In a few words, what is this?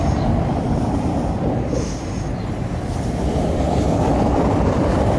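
traffic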